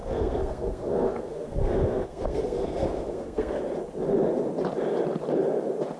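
A hiker's footsteps on a forest trail, heard close to a body-worn camera, with clothing and camera mount rustling at each step. A low wind rumble on the microphone dies away about four and a half seconds in.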